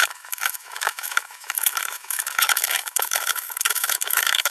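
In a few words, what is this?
PC case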